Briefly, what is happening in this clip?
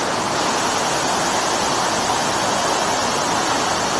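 Steady, even outdoor background hiss with no distinct calls or events.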